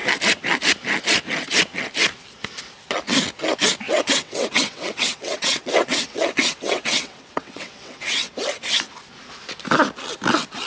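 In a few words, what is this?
hoof rasp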